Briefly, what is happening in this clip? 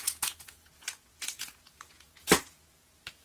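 LP record jackets in plastic sleeves being handled and shuffled: crinkling and sliding with several sharp knocks.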